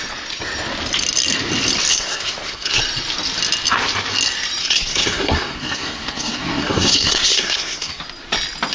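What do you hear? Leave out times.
Irregular scuffs, scrapes and small knocks of people crawling and clambering over granite in a narrow boulder cave, with clothing rustling against the rock.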